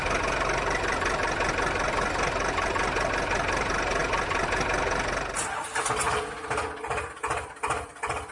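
An engine sound, cutting in abruptly and running with a fast, dense rattle; about five and a half seconds in it changes to a slower, even chugging of about two to three beats a second over a steady hum.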